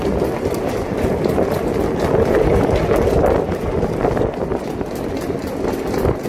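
Irregular footsteps and knocks on a catamaran deck over a steady outdoor background noise, with one louder knock a little past halfway.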